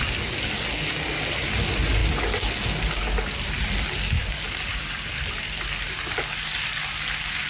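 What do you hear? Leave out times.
Chanterelle mushrooms, bell pepper, onion and bacon sizzling steadily in a frying pan, stirred now and then with a spatula.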